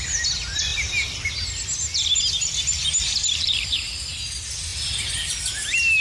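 Many birds chirping and calling in dense overlapping short notes over a low steady rumble. A clearer rising whistled note comes near the end.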